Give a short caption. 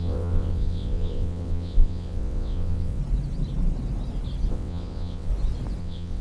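Dawn chorus.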